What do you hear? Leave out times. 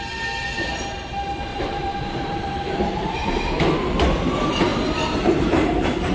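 New York City R160 subway train pulling out: its propulsion whine holds.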